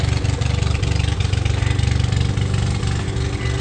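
Gas-powered walk-behind lawnmower running steadily while mowing grass.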